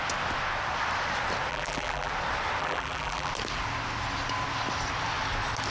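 Baseball infield practice: a handful of sharp, short cracks of a bat hitting ground balls and the ball popping into leather gloves, two of them close together a little past the middle, over steady outdoor air noise.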